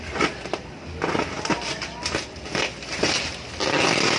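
Bubble wrap crinkling and crackling as hands pull it back from a cardboard box: separate crackles at first, then a louder, denser rustle near the end.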